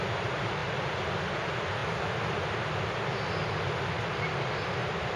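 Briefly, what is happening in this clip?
Steady, even rushing noise with no distinct events, at a constant level throughout.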